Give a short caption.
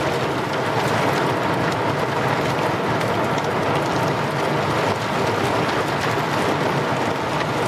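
Torrential rain pouring down in a steady, dense rush, with water streaming over the window glass.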